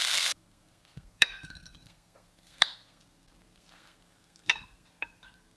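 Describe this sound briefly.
Beef, shiitake mushrooms and vegetables sizzling steadily in hot oil in a wok as they are stir-fried.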